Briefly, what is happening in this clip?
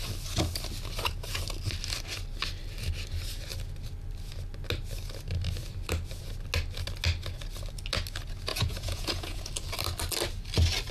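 Plastic wrap being torn and crinkled off a cardboard trading-card booster box and the box lid pulled open: scattered sharp crackles and clicks.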